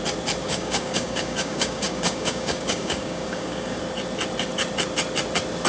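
Felting needle jabbing repeatedly into a wool puppy figure, a quick, even run of faint soft pokes, several a second, firming up wool that is still squishy.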